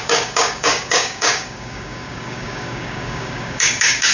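Ball-peen hammer striking a steel connecting rod cap on the crankshaft of a worn 305 V8, knocking the cap loose: six quick metallic blows, about four a second, then a pause and four more near the end.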